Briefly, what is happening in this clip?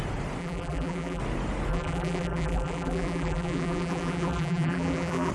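City road traffic: a steady low rumble of passing motorbikes and cars.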